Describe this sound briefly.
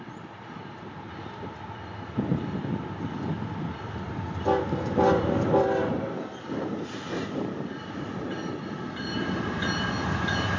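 Diesel-hauled freight train approaching and passing.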